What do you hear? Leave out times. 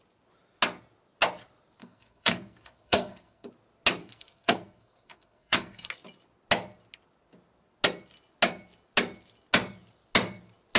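Club hammer striking a cold chisel to chip a hole through a concrete block wall.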